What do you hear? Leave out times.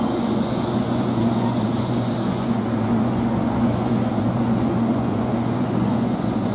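Keihan 3000-series electric train standing at the platform, giving a steady low hum with two even tones from its onboard equipment.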